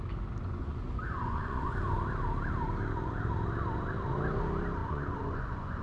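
Police siren in a fast yelp, rising and falling about three times a second, starting about one and a half seconds in, over steady low motorcycle engine and road noise.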